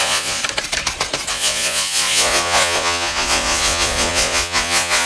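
Detailing brush scrubbing a foam-covered alloy wheel: a fast, faint run of scratchy bristle strokes.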